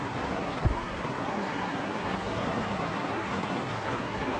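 Heavy rain pelting down on a tent flysheet: a steady, dense hiss. A single brief low thump about a second in.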